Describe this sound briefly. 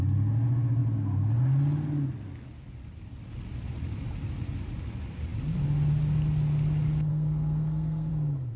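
Off-road rock crawler's engine revved hard in repeated bursts while climbing rocks through a creek.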